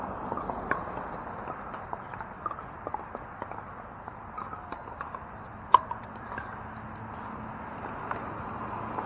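Pickleball paddles striking the hollow plastic ball during a rally: a string of sharp, hollow pocks, the loudest about five and a half seconds in. Fainter pocks from other games on neighbouring courts sound over a steady background murmur.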